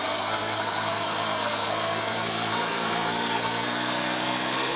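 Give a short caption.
Kawasaki Z900RS inline-four engine starting and idling through a newly fitted K-Factory CSR+ steel full exhaust, held at a high idle because it is cold.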